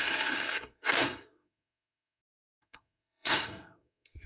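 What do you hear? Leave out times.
Cordless DeWalt drill-driver run in short bursts on the bolts of a mower engine's air-filter housing.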